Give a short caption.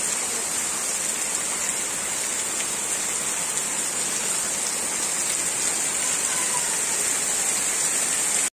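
Heavy rain falling steadily on wet ground, a constant even hiss of rain.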